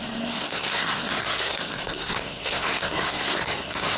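Bubble wrap crinkling and rustling as it is handled, with scattered sharp crackles.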